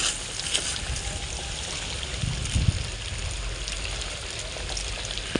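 Wind buffeting an outdoor phone microphone: a steady rushing hiss with uneven low rumbling gusts. The sound drops out for a moment near the end.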